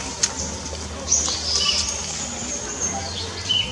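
Several short, high-pitched animal chirps and squeaks, one drawn out for about half a second in the middle, over a faint steady low hum.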